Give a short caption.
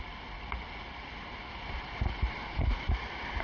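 Whitewater rapids rushing steadily around a kayak, heard from a camera on its bow, with frequent irregular thuds and knocks as splashing water strikes the bow and the camera.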